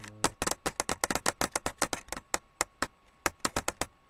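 A quick, irregular run of sharp clicks and taps, about six to eight a second, densest in the first two seconds and thinning out toward the end.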